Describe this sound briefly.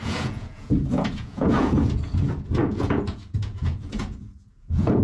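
A wooden bunk frame being handled and fitted against plywood walls and floor in a small enclosed room: a series of knocks and thunks with wood scraping and rubbing between them.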